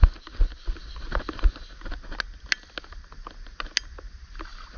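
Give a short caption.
Handling noise while a hooked redfish is played on a fly rod.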